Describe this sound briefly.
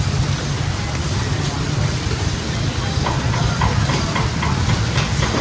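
Food grilling over charcoal.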